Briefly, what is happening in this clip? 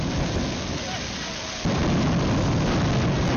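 Dense barrage of fireworks and firecrackers going off together, the bangs so close they merge into one continuous loud crackle.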